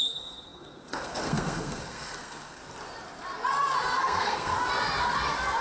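A swimming-race start signal: a single steady high tone lasting about a second that cuts off sharply. Then swimmers splashing, and from about halfway through, many children shouting and cheering the swimmers on.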